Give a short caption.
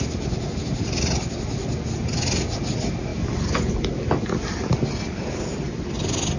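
A house cat purring faintly, a steady low rumble, while fingers stroke its fur, giving soft scratchy rustles now and then.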